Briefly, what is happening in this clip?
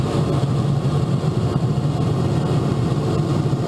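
Model jet's turbine engine running steadily at idle, heard close up from under the fuselage.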